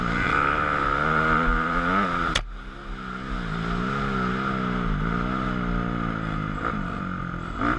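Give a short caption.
2004 Honda CRF250R's four-stroke single-cylinder engine revving up and falling off again and again as the rider works the throttle around a dirt track.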